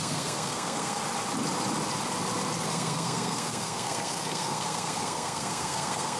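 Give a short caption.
Steady rain falling in a thunderstorm, an even hiss.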